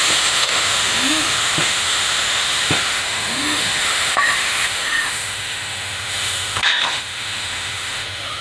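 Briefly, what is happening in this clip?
Hot oil and vegetables in an iron kadai sizzling loudly as a liquid paste is poured in. The sizzle slowly dies down as water is added and the curry settles.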